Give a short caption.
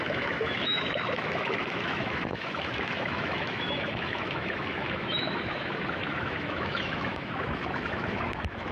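Water trickling and splashing steadily into a swimming pool.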